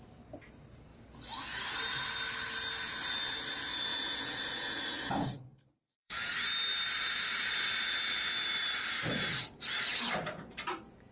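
Cordless drill running at full speed into the van's sheet-metal wall: a steady high whine. It spins up about one and a half seconds in and winds down near the middle, then cuts out briefly. It runs again for about three seconds, winds down, and ends with a few short bursts.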